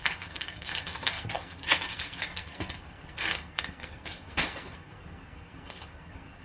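Foil wrapper of a trading-card pack crinkling as it is opened, then a few light clicks of hard plastic graded-card cases being handled.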